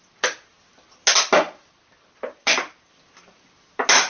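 Drinking from a crumpled plastic water bottle: about seven short noisy sounds, several coming in quick pairs, with silent gaps between them.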